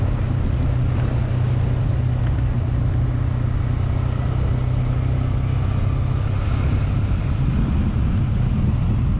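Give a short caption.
Motorcycle ride: a steady low rumble of the engine and of wind buffeting the microphone.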